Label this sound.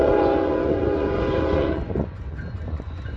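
freight train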